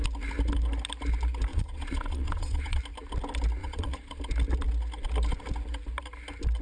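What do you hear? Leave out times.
Wind buffeting a helmet-mounted camera's microphone, with the rattle and knocks of a cyclocross bike riding over bumpy grass and dirt.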